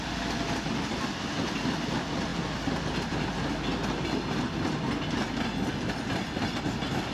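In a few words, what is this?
diesel locomotive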